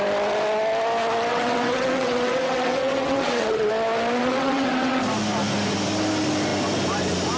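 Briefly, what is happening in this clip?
Rally car engine pulling hard.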